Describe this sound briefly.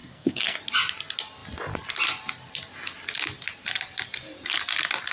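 Knife cutting through a tray of set semolina halwa lined with aluminium foil: irregular clusters of crackles and clicks as the blade crunches through and scrapes and crinkles the foil.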